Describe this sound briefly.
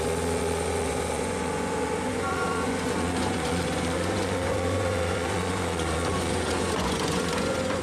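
Caterpillar 277 compact track loader's turbocharged diesel engine running steadily while the loader arms and bucket are raised and lowered.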